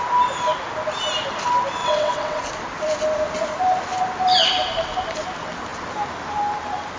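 Wild birds calling in a woodland: short repeated chirps, a quick downward-sweeping call about four seconds in, and thin piping notes, over a steady background hiss.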